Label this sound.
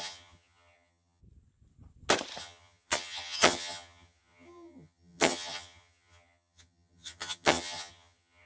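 rifle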